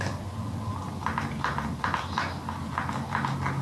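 Moisturizer pump bottle being pressed over and over, faint quick clicks about four a second starting about a second in. The pump is being primed before the cream comes out.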